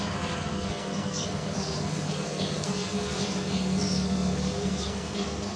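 High-pitched chirping: short falling peeps, about two a second and irregular, over a steady low hum.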